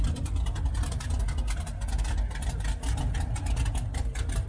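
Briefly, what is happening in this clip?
Hot rod's V8 engine idling through open headers and side-pipe exhaust, a steady pulsing rumble.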